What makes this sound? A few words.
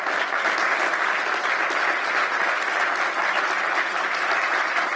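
audience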